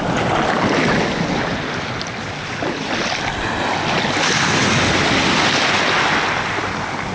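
Small Black Sea waves washing in over a pebble beach. One surge comes about half a second in, and a bigger, louder one comes around four and a half seconds in before it ebbs away.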